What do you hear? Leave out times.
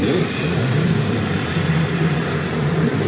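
Nissan Patrol Y61's ZD30 turbo-diesel engine revving up and down as its 38.5-inch tyres spin in an icy mud hole.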